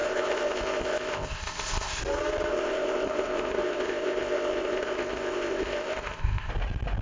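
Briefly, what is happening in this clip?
Iowa Interstate 6988, a Chinese-built QJ-class 2-10-2 steam locomotive, sounding its chime steam whistle in three long blasts, the third after a longer pause. Each blast slides up briefly into its chord as it opens. A steady low rumble lies underneath throughout.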